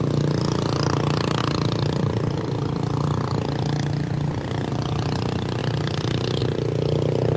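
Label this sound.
boat engine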